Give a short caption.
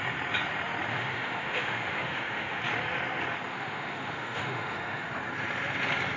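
Steady street noise of passing road traffic, with a few light clicks now and then.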